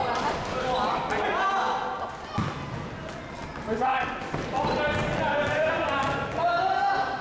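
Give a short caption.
A basketball being dribbled and bouncing on an indoor gym court, with players' voices calling out, echoing in a large hall.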